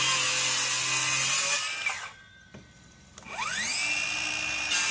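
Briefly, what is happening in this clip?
Ridgid Gen5x brushless circular saw with its stock 24-tooth blade crosscutting pressure-treated 2x12 lumber.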